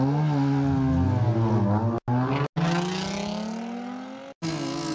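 Two cars, a rotary-engined Mazda RX-8 and a 3-litre Toyota Mark X, revving hard at a drag-race start and then accelerating away at full throttle. The engine note swings up and down, then climbs steadily, and the sound drops out for an instant three times.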